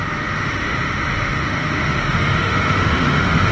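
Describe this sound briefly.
Aprilia RSV 1000 R's 60-degree V-twin engine running while the bike is ridden, with wind noise over the microphone.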